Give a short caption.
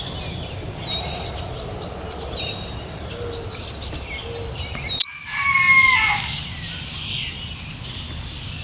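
Outdoor birdsong.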